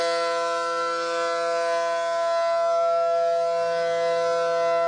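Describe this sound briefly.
ACA Allertor 125 rotating civil defence siren sounding the steady Alert tone.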